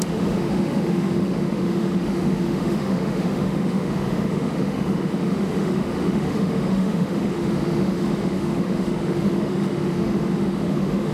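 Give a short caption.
Cabin noise of an Airbus A320-214 taxiing: its CFM56-5B engines at idle, a steady rumble with a constant two-note hum.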